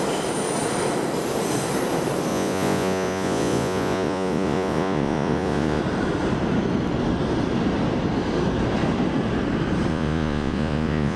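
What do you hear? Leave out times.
New York City subway train running through a tunnel with a steady rumble of wheels on rail.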